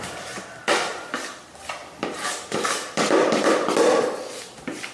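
Irregular scrapes and taps of a plastic spatula working against the inside of a plastic mixing bowl as cake batter is pushed out into a baking pan, with a cluster of louder knocks about three to four seconds in.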